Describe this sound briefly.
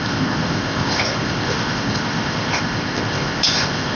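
A metal spoon stirring curry frying in a metal pot, with a steady low sizzle and several sharp clinks of the spoon against the pot.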